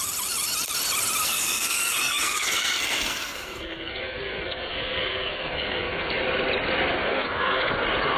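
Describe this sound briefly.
Axial Wraith radio-controlled rock racer's electric motor and gears whining, the pitch wavering up and down with the throttle as it climbs a gravel trail.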